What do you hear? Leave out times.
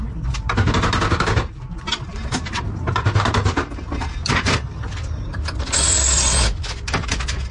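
Metalwork on a steel utility truck body.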